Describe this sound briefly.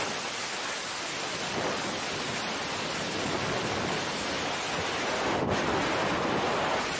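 Freefall wind rushing over the camera microphone, loud and steady.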